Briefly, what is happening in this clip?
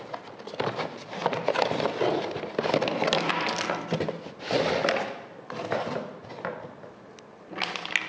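Cardboard box being opened and emptied: flaps rustling and scraping, with hard plastic parts knocking and clattering against the box and a wooden tabletop as they are taken out and set down.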